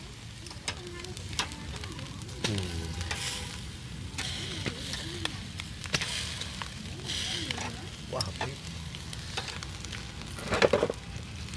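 Marinated pig intestines (phèo) sizzling on a grill, with many short sharp pops and crackles over a steady high hiss.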